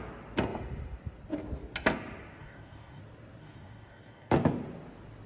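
Metal motorcycle parts and tools knocked and set down during assembly: about six sharp clanks and knocks, the loudest at the start and a close pair near the end, each trailing off in room echo.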